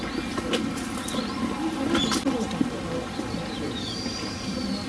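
Outdoor ambience with a low background murmur and a few light clicks, then a short high chirp that rises and falls about four seconds in.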